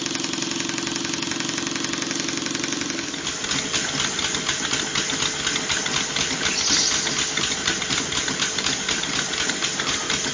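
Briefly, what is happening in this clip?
Stuart model steam engines running on compressed air: a fast, even exhaust beat with air hiss.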